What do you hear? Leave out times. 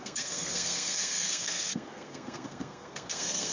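TIG welding arc on 0.063-inch 3003 aluminum sheet.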